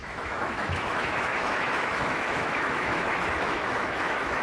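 Audience applauding: many hands clapping in a steady, dense patter that starts suddenly and keeps going.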